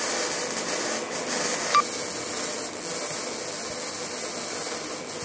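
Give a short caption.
A power tool running in two long spells, with a few sharp metal clicks between them.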